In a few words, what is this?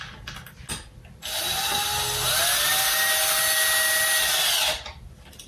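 cordless drill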